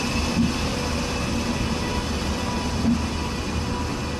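Indian Railways WAP-7 electric locomotive passing slowly at close range: a steady hum over a low rumble, with a few dull knocks from the wheels.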